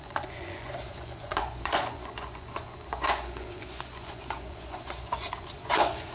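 The plastic case of a HiTec RDX1 battery charger being prised apart by hand: a few sharp clicks and snaps as the case halves separate, the loudest near the end, with light handling rustle between them.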